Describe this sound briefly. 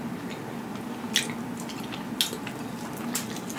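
Close-miked eating sounds: a handful of separate, sharp, wet clicks and smacks from chewing and from fingers pulling at a rotisserie chicken. A faint steady hum runs underneath.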